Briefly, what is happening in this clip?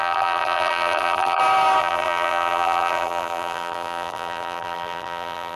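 Horn of an HO-scale model diesel locomotive, played through its onboard sound decoder.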